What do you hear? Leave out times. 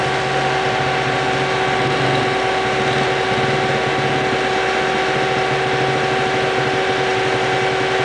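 A steady mechanical hum with two constant tones, unchanging in pitch and level throughout.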